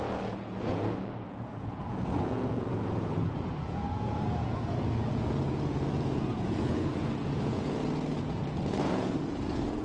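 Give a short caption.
Monster truck engine revving hard again and again, its pitch climbing and falling with each burst of throttle.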